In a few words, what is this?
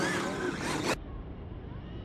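RC truck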